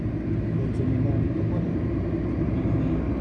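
Steady low rumble of a car's engine and tyre noise, heard from inside the cabin while driving along a paved road.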